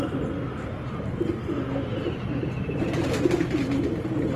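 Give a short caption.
Several domestic pigeons cooing over and over, their low rolling coos overlapping throughout. Short, high falling chirps and a few brief sharp noises sound among them.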